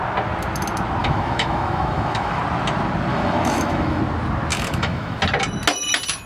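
Hand tools on a steel truck frame: scattered light metallic clicks, then a loud ringing metal clank near the end. A steady rumbling background noise runs underneath and fades out just before the clank.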